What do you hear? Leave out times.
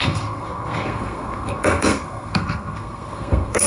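Sharp small clicks of push buttons being pressed on an RF relay receiver board and its remotes during pairing, coming in short clusters.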